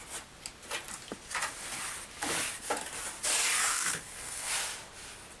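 Cardboard box flaps scraping and rubbing as they are pushed open and handled, in short scattered rustles, with one louder, longer scrape about three and a half seconds in.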